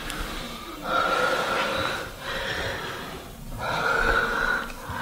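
A person breathing heavily and slowly, long noisy breaths in and out, the stronger ones coming about every two and a half seconds with a faint wheezy whistle in them.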